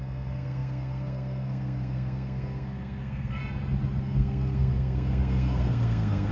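Engine of an amphibious canal-cleaning workboat running steadily as it drives through the water, growing louder as it approaches, with its pitch dipping briefly near the end.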